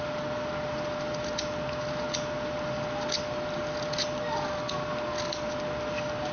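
Whittling knife cutting chips from a wooden carving: about seven short, crisp cuts at uneven intervals, over a steady background hum.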